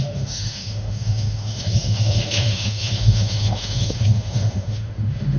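Rustling hiss of dry leaves and undergrowth, uneven and strongest in the middle, with a few faint ticks in the second half. A steady low hum runs underneath.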